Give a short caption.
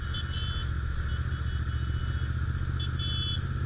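Motorcycles riding in a column at steady speed, heard from one of the bikes: a steady low engine drone.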